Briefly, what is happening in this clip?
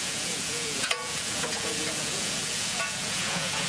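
Chopped onion and tomato sizzling in oil on a large flat griddle (tawa) while a steel ladle and a flat spatula stir and scrape through them.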